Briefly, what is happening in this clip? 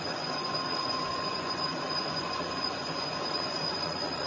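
Metal lathe running, its cutting tool turning a metal compressor gas-jacket sleeve, with a steady high-pitched squeal from the cut over the noise of the machine.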